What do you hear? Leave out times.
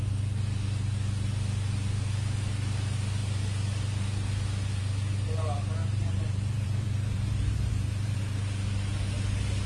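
A vessel's engine running with a steady low drone, under the hiss of water-cannon spray and churning sea.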